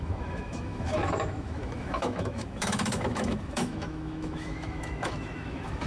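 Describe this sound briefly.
Clicks and clanks of a vintage tram's brass AEG hand controller being worked through its notches, over the lower running rumble of the tram on its rails.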